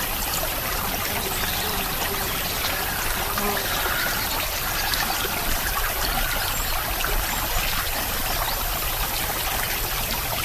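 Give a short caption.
Steady noise of running, trickling water, like a small stream.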